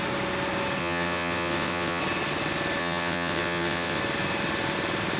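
Steady engine drone of flight-line machinery running at an even speed, with several constant whining tones over a noisy rumble.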